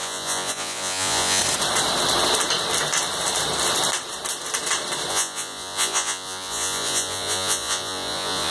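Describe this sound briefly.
Steady rushing of a blacksmith's fire under forced air, with frequent small crackles and clicks.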